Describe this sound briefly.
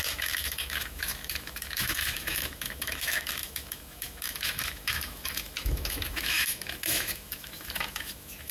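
Hard plastic parts of a Night Ops Ratchet Transformers figure being shifted, folded and snapped into place by hand during its transformation to vehicle mode: many small scattered clicks and rattles.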